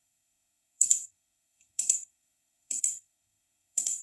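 Computer mouse button clicked four times, about a second apart.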